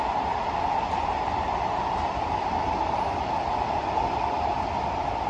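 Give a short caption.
Steady running noise inside the cabin of a Kawasaki–CSR Qingdao Sifang C151B electric metro train travelling at speed: a constant rush of wheels on rail with a hum that stays even in pitch and level.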